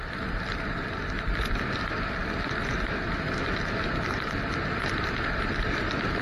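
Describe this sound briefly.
Skis sliding over snow on a downhill run.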